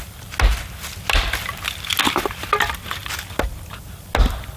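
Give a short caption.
Small axe chopping split red oak into smaller pieces on a log.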